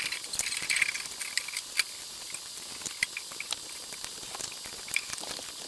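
Battered snakehead pieces deep-frying in hot oil: a steady sizzle peppered with many small crackles and pops.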